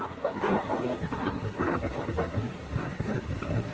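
Road and wind noise of a moving vehicle, with indistinct voices talking throughout.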